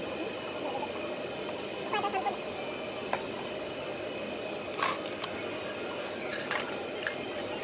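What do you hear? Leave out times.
Steady background hum of a restaurant dining room with scattered clinks of dishes and utensils on the table.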